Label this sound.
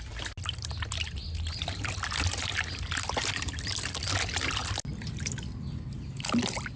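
water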